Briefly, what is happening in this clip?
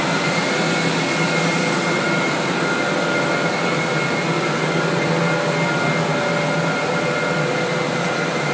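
Steady rushing noise with a high whine of an electric motor.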